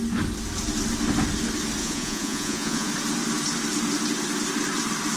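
Shower water running steadily, spraying and splashing onto a tiled floor in a small tiled shower stall.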